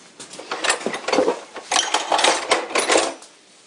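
Metal tool parts clinking and rattling against one another as a metal rod is put into a plastic tub of small brass pieces: a quick run of clinks and knocks lasting about three seconds.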